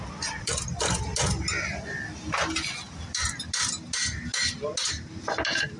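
Ratchet wrench clicking in quick, uneven strokes on the brake caliper bolt of a Hyundai Santro front wheel, with metal tapping on metal.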